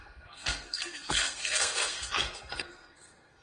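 Trading cards and pack wrappers being handled close to the microphone: a run of rustling and sliding with several sharp clicks, densest and loudest about one and a half to two and a half seconds in.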